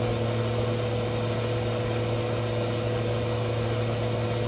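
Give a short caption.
Vacuum cleaner running steadily, a low motor hum under a high whine.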